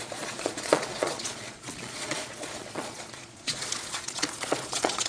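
Light, irregular clicks and taps, getting busier about two-thirds of the way through: a fork stirring thin grated-potato batter in a plastic bowl.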